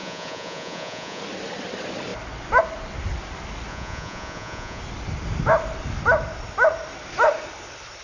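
Dogs barking by a river: a single short bark, then a run of four barks about half a second apart.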